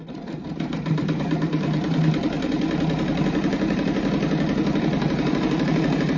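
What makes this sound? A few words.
sewing machine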